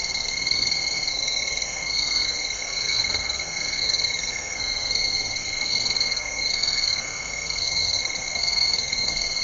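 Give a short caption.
Chorus of frogs and insects calling.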